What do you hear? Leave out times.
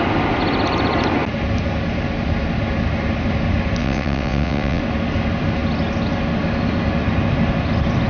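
Freight train running past.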